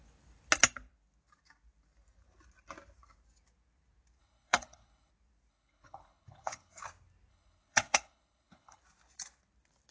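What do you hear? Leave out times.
Bicycle crank arms, spindle and bolts being set down and shifted on a glass-topped kitchen scale.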